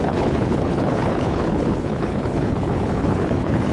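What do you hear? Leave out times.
Outboard motorboat running at planing speed: a steady mix of engine noise and rushing water, unchanging in level.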